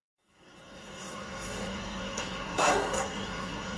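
A low steady hum of room tone, with one sharp metallic clack a little under three seconds in, as the long steel ruler is taken off the fabric and laid on the table.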